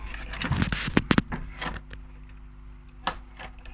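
Clicks and knocks of hands handling an old reel-to-reel tape recorder and its controls, over a steady low electrical hum.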